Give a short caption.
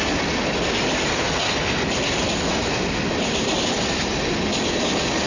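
Freight train's covered hopper cars rolling steadily past: a continuous rumble and rattle of the cars with the wheels clicking over the rail joints.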